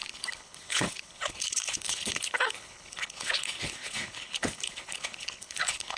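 Someone pushing through dense brush on foot: twigs and branches cracking and snapping and foliage rustling in irregular sharp bursts, the loudest crack about half a second in.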